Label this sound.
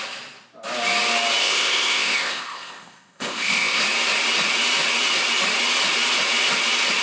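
blender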